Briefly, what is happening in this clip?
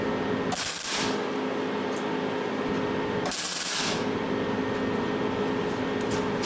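Wire-feed (MIG) welder arcing on a steel hoist frame.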